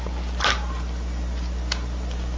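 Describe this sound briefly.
Small clicks and ticks of paper sticker handling: a sticker peeled off its sheet and pressed onto a planner page.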